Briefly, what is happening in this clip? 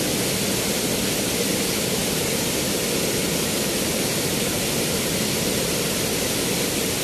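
Steady, even rush of water pouring through the open sluice gates of a river weir.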